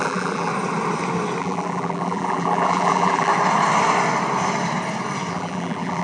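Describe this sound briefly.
Agricultural spray helicopter flying low over a rice field, its rotor and engine running steadily.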